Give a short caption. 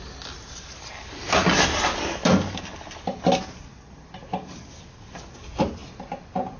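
Irregular metallic clinks, knocks and scrapes of hand tools working at a stuck part on a Beckett oil burner, trying to loosen it.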